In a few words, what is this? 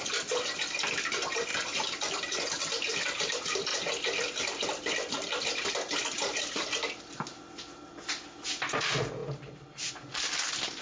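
pouring water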